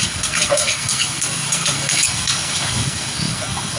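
Stir-frying in a pan: a cooking utensil clicks and scrapes against the pan, a run of quick clicks in the first two and a half seconds, over a faint sizzle.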